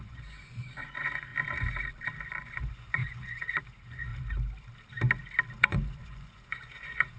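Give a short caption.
Water rushing and splashing along the hull of a J/24 keelboat sailing under spinnaker, rising and falling in irregular surges, with some low wind rumble on the microphone.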